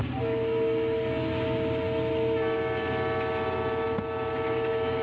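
Diesel locomotive air horn sounding one long, steady blast that starts about half a second in, with more notes joining about two and a half seconds in to make a chord. Under it is the constant rumble of the train running at speed.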